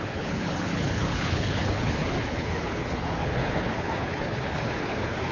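Steady city road traffic on wet streets in the rain: a low drone of vehicle engines under a constant hiss of rain and tyres, swelling slightly near the end as a vehicle goes by.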